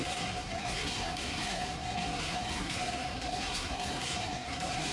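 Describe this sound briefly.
A freight train's wagons rolling past a level crossing, wheels clattering over the rail joints, while the crossing's warning bell rings steadily with an even pulse.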